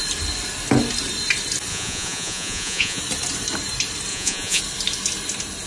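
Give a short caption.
Water running from a kitchen tap into a sink, with many small clinks and knocks.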